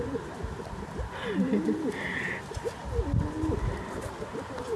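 Male domestic pigeon cooing, about four low rolling coos, a courtship bow-coo given with puffed neck and breast. A brief higher-pitched sound comes about two seconds in.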